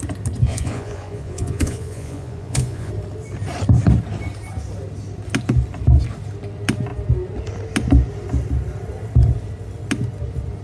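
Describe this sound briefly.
Typing on a computer keyboard: irregular key taps and clicks.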